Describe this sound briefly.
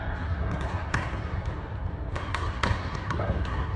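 Badminton rally.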